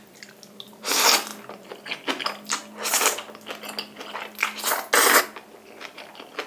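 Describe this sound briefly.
Close-up eating of jjapagetti black bean sauce noodles: wet chewing and lip smacks throughout, broken by several loud slurps of noodles.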